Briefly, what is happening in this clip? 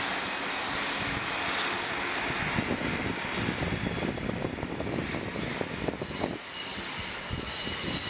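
Northern Class 156 and Class 150 diesel multiple units passing through the station. The diesel engines get steadily louder as the train approaches.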